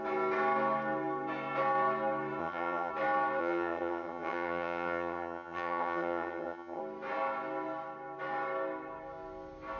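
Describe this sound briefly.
Church bells ringing in an overlapping peal.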